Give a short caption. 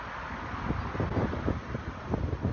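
Edited sequence of outdoor city ambience.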